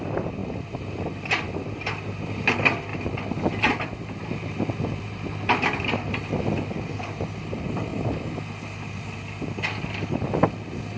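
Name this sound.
excavator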